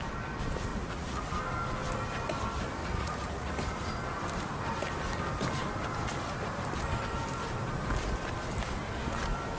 WLD: Calgary, Christ Church Bells
World Listening Day, Christ Church, Calgary, Handbells, bells, soundscape